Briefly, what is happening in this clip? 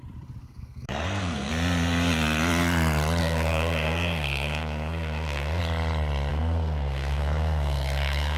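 Enduro dirt bike engines across a run of riding clips. A motorcycle idles.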